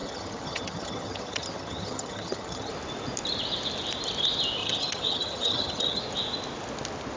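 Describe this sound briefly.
Birds singing in short rapid trills, heard several times, over a campfire crackling with scattered sharp pops.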